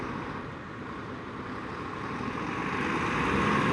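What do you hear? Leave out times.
MAN diesel fire engine carrying a Metz turntable ladder pulling out and driving past.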